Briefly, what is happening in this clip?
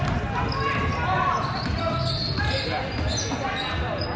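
Basketball bouncing on a hardwood gym floor during play, under a continuous mix of spectators' and players' voices calling out, echoing in a large gym.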